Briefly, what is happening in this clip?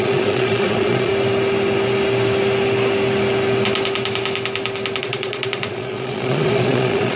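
Erbium (Er:YAG) ablative resurfacing laser at work.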